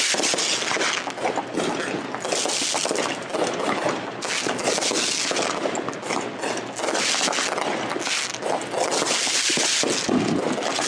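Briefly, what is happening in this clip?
Aerial fireworks display.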